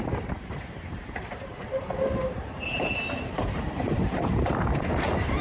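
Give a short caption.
Heritage wooden-style passenger coaches rolling past close by, wheels clicking over the rail joints under a steady rumble.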